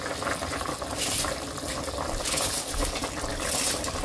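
Pot of chicken gravy boiling on the stove, a steady bubbling, with a few brief papery crackles as a raw onion is peeled over the pot.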